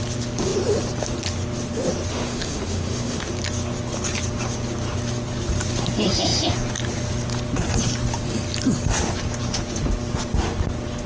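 Kitten playing on carpet with a plastic bag and a small toy: faint, scattered rustles and light taps, with a louder burst of rustling about six seconds in.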